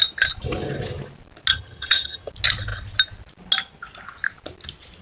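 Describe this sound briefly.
A spoon clinking and scraping against a stemmed glass as paste is scooped from it.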